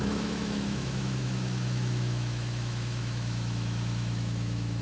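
Freshly rebuilt BMW M54B30 3.0-litre inline-six having just caught on its first start, running at a steady cold-start idle. It comes in a little higher and settles slightly about a second in.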